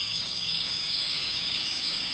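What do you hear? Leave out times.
Steady chirring of insects over forest ambience, with a few sharp clicks.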